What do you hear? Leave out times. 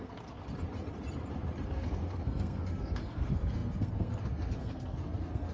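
Old half-track logging truck's engine running steadily as it drives across the field, with the rattle of its crawler tracks.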